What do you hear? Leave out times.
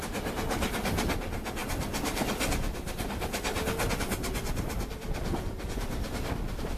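Steam-hauled narrow-gauge train heard from inside a carriage at the open window: a steady rumble and clatter of wheels on the rails.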